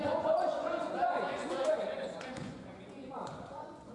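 A basketball bouncing on an indoor sports-hall floor, with players' voices calling out over it, loudest in the first couple of seconds, in a large echoing hall.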